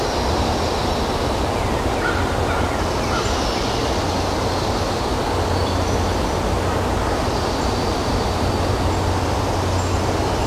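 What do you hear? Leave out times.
Woodland ambience.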